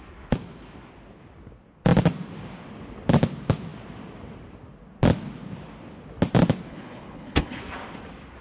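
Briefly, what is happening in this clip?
Aerial firework shells bursting.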